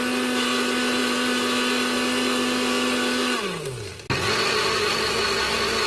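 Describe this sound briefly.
Countertop blender puréeing cut strawberries. Before it starts there is a scatter of light knocks and clacks.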